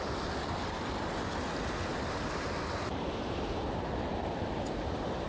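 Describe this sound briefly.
Rushing water of a mountain river.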